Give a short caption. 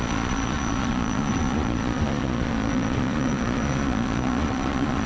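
Mini jet boat's engine running at a steady high speed, holding one even pitch as the boat runs along the river.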